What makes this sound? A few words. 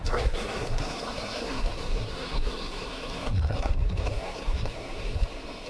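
hose water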